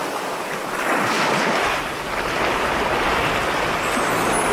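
Surf washing onto a sandy beach, a steady rushing that swells once about one and a half seconds in.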